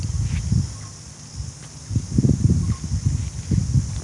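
Footsteps of someone walking along a grass vineyard row while filming, heard as irregular low thuds on the microphone, in a cluster about two seconds in and again near the end.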